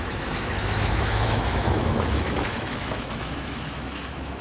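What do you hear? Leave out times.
Vehicles crossing a shallow flooded ford in turn, each engine running under the rush of wet tyres and splashing water. A light truck passes close by first, the loudest moment.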